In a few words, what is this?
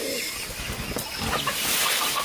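rooster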